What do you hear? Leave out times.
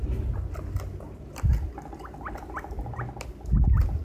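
Several guinea pigs crunching and chewing raw cauliflower, a scatter of crisp clicks.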